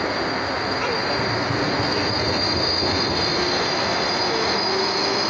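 Articulated city tram rolling past close by through a curve, with a steady high-pitched squeal from its wheels on the curved rails, strongest about halfway through.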